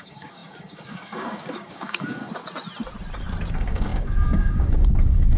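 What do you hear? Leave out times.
Birds calling with many short, quick chirps.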